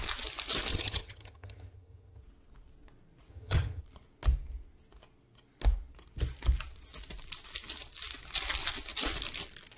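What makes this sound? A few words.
card pack wrapper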